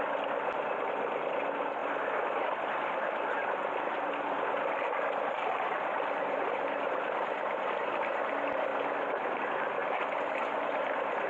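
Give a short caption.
Fishing boat's engine idling steadily, with a few faint clicks.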